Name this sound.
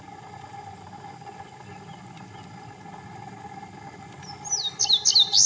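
indigo bunting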